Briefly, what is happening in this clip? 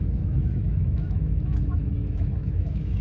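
Outdoor ambience dominated by a low, unsteady rumble of wind on the microphone, with a faint steady engine hum in the distance and faint voices of people around the beach.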